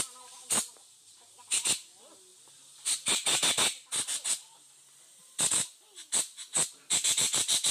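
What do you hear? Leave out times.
Compressed-air siphon spray gun hissing in many short, irregular bursts as the trigger is pulled and released, blasting cleaning fluid over a crankshaft.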